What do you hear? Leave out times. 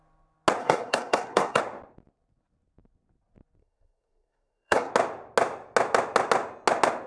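A shot timer gives one short, high beep.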